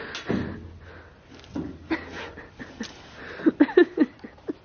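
People laughing and making short effort sounds while one climbs up onto a steel girder, with a brief scrape about half a second in.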